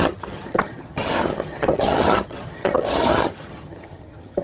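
A steel card scraper scraping across an oak board in four short strokes, about one a second, testing a freshly honed edge that now cuts definitely sharper on one side.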